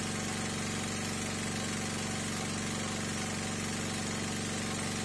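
Sakura Storm D9000E portable generator's engine running steadily under electrical load, an even mechanical drone with a knocking edge and no change in speed.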